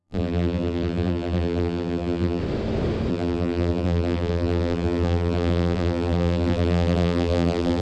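Loud, steady roar of wind buffeting the microphone, mixed with engine noise from a quad bike riding at speed on a road. It starts suddenly about a third of a second in.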